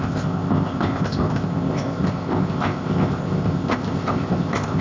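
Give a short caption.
Goods wagons and a brake van rolling slowly past, wheels clicking and clanking over rail joints and points, pushed from the rear by a Caledonian Railway 439-class 0-4-4 tank steam engine.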